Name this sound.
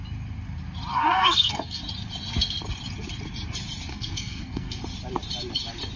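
bulls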